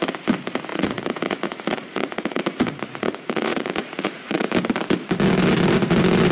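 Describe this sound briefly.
Fireworks display: a rapid string of firework bangs and crackles.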